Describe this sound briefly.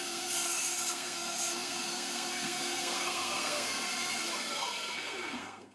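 Hercus PC200 small CNC lathe running.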